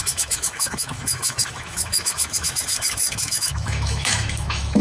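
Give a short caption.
Hand-tool work on an engine's water neck.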